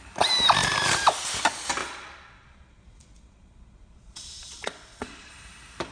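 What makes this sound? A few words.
assembly machine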